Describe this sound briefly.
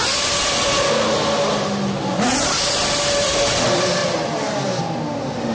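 Formula One cars with 2.4-litre V8 engines passing one after another at racing speed, the engine pitch climbing through the gears and dropping as each car goes by, with several louder surges as cars pass closest.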